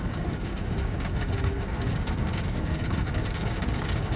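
Automatic tunnel car wash heard from inside the car: water spraying onto the windshield and body with many small ticks, over a loud steady low rumble of the wash machinery.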